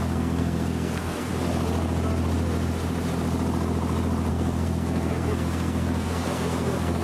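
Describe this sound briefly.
A boat's inboard engine running steadily under way, an even low drone.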